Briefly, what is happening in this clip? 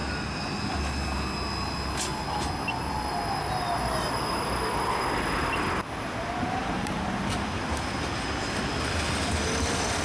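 Trams running on street track, with the running noise of their wheels on the rails and high, thin wheel squeal.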